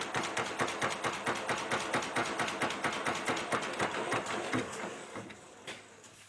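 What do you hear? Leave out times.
Reciprocating flanging machine (Erco-type forming and flanging machine) running.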